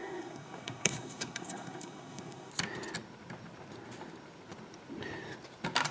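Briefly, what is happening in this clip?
Small metal clicks and scratches of a pick and tension tool working the pins of a tubular Kensington laptop lock during single-pin picking.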